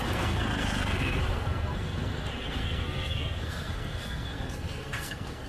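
Street traffic rumble, with the small engine of a CNG auto-rickshaw running close alongside and loudest about a second in, then easing off.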